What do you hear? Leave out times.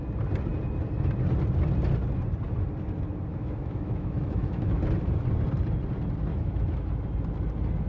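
International 9400 heavy truck's diesel engine and drivetrain, heard from inside the cab while driving on a dirt road.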